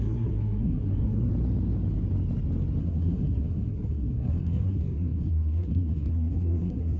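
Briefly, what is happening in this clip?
Car engines running, with a steady low rumble.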